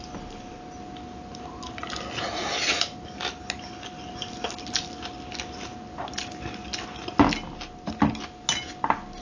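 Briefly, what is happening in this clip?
Wooden spoon clicking and scraping against a glass bowl as curry rice is mixed, with chewing and mouth sounds in between. There are many short clicks.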